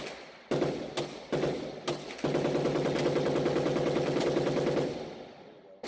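FN P90 submachine gun firing 5.7×28mm rounds in an indoor range booth: four single shots about half a second apart, then a long rapid full-auto burst lasting about two and a half seconds, then one more shot near the end.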